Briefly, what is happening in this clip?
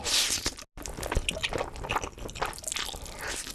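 Close-miked eating sounds: slurping and chewing of sauce-coated Buldak spicy stir-fried instant noodles, with wet, sticky mouth smacks and clicks.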